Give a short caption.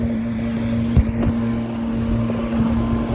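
Jet ski engine running steadily at speed, a constant drone over a rush of wind and water.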